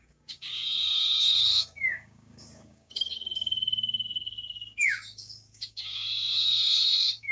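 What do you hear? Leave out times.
Common ioras calling at each other in a contest of voices.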